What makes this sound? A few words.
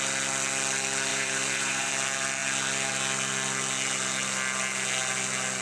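airplane engine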